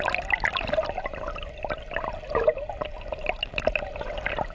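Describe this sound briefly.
Water heard underwater: a gurgling, rushing wash with many irregular clicks and crackles, over a steady mid-pitched hum.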